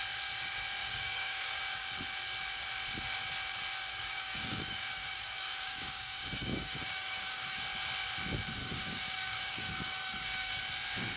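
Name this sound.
leaf blower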